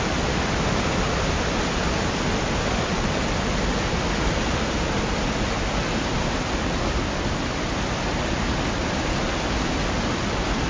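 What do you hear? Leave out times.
Steady rush of river water pouring over the low, wide Nõmmeveski waterfall.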